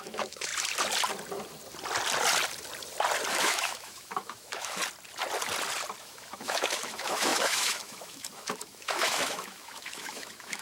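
Water sloshing and splashing in repeated swells every second or two as a person wades in a shallow pond, setting goose decoys in the water.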